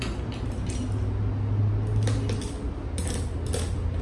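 Chopsticks and a spoon clinking against a hot pot and dishes: several short, light taps, over a steady low hum.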